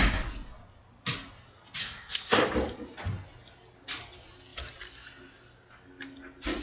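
Folded paper units of a 3D origami model rustling and crinkling in the hands as pieces are pushed into place. It comes in short, irregular bursts, with a sharp click a little past two seconds in.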